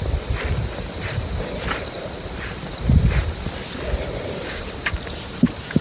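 Steady high-pitched chorus of insects trilling in a field, with soft footsteps on grass underneath and two short clicks near the end.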